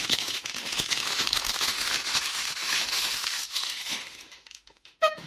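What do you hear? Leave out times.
Hands tearing and peeling a printed wrapper off a large plastic surprise egg.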